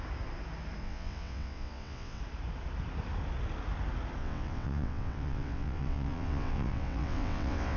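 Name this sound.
traffic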